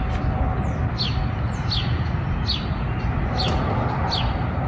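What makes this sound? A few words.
bird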